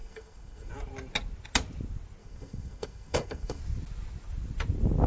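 A string of sharp metallic clicks and clacks as the covers of a weatherproof outlet box and a metal timer box are snapped and pulled open. Wind rumbles on the microphone near the end.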